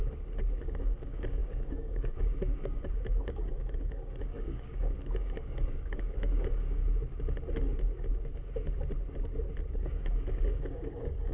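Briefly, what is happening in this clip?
Steady wind rumble on the microphone mixed with choppy water around a boat riding beside a mark buoy, with no distinct events.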